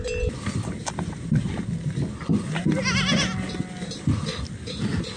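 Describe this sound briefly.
Goats bleating: about four separate wavering calls, with a few sharp knocks in between.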